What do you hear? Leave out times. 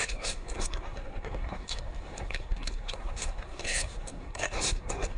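Close-miked eating: a person biting and chewing broccoli and mouthfuls of dark sauced noodles, with many short wet clicks and smacks over a steady low hum.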